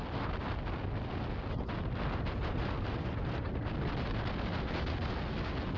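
Wind rushing over the camera microphone with the constant scraping of a Lindauer Top sled's runners over packed snow during a fast run, with frequent small rattles and bumps.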